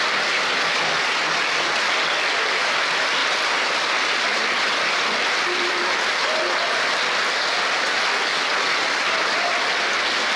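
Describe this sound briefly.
Large concert audience applauding, dense and steady clapping that neither builds nor fades.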